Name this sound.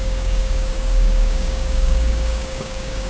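scissors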